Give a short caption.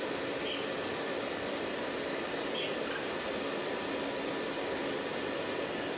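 A steady mechanical whir with a thin whine runs throughout.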